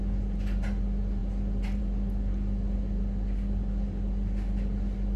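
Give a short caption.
Steady electric hum of aquarium equipment, with one strong low tone, and faint clicks scattered through it.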